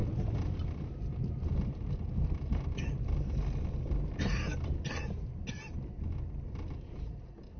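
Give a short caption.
4x4 vehicle engine running while driving. It revs up, rising in pitch.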